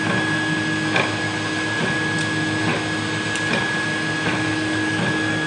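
Steady electrical hum, with a few faint light clicks of tweezers handling small lock pins and springs.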